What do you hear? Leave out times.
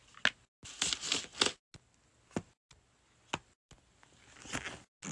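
Close-up handling of makeup packaging and a fabric makeup bag: clicks, taps, scrapes and rustles of plastic cases, such as a false-lash case and an eyeshadow palette, in short bursts cut off abruptly between edits.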